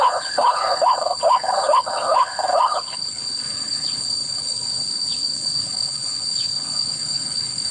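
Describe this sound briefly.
Recorded white-breasted waterhen call played from a small handheld bird-call speaker as a lure.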